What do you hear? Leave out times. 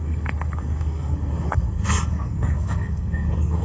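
Scattered light clicks and taps of a knife and a ripe mango against a steel plate and bowl as the mango is peeled, over a steady low hum.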